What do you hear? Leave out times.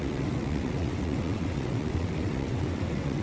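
Steady rush of water spilling over a long, stepped overflow weir and running over rocks in the shallows below.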